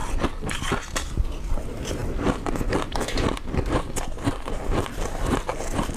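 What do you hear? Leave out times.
Close chewing and crunching of mouthfuls of crushed ice, a dense run of crackly crunches that goes on without a break.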